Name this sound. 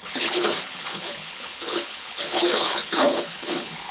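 stirring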